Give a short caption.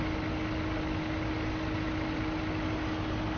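Combine harvester running steadily: a loud, unchanging engine and machinery noise with a constant hum throughout.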